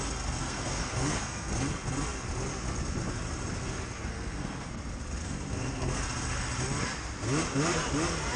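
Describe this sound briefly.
Two-stroke mountain snowmobile engine under load in deep powder.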